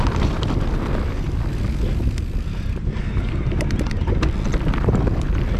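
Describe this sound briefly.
Wind buffeting the microphone of a mountain bike's camera during a descent, over the tyres running on a rough stony trail, with many short clicks and rattles from the bike as it bounces over the rocks.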